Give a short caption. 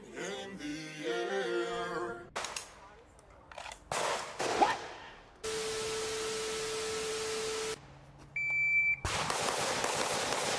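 Gunfire from a pistol and an AR-style rifle in a shooting drill: single shots and quick strings of shots at irregular spacing.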